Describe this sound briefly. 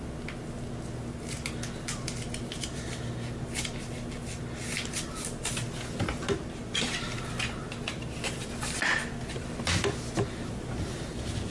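Football trading cards being flicked one at a time from a hand-held stack, each card giving a sharp click or snap.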